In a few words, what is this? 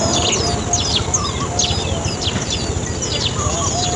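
chicken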